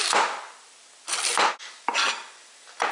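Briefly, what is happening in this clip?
A large kitchen knife rapidly chopping cauliflower into tiny pieces on a plastic cutting board.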